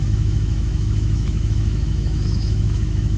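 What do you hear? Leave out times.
A steady low engine-like drone with a faint constant whine over it, and a few short high chirps now and then.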